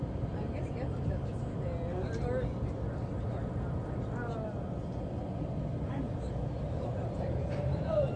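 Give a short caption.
A boat's engine rumbling steadily, heard on board, with people talking in the background.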